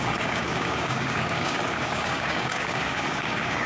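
Thickened tomato and date chutney bubbling steadily in a pan, with many small popping ticks.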